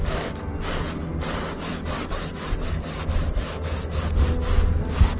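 Sponge scrubbing milk paint onto a white board in quick back-and-forth strokes, about three a second.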